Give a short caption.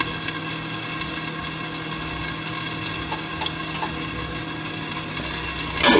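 Covered pot of chicken and rice cooking with a faint, steady sizzle under a low hum.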